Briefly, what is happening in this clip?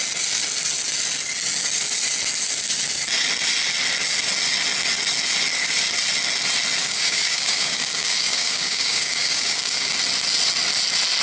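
Stick welding arc crackling steadily as a 3/32-inch rod runs the root pass, dragged along a horizontal groove joint with a backing strap.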